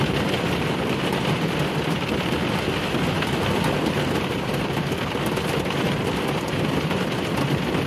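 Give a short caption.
Steady heavy rain falling on the roof and body of a minivan camper, heard from inside the van as an even, unbroken patter.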